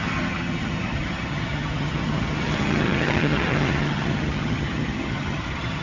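Steady hiss and low rumble from a wok of hot frying oil on its burner, with no distinct knocks or clatter.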